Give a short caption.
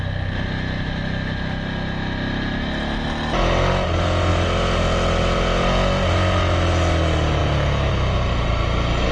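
Big V-twin adventure motorcycles riding, engine note rising and falling as they accelerate and ease off through bends.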